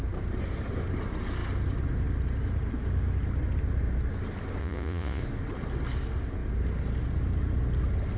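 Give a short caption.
Wind buffeting the microphone in a loud low rumble over the open sea.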